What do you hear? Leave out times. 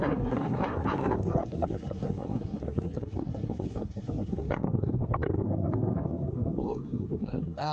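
Steady, loud rushing of wind and surf at an open beach, rough on the phone microphone.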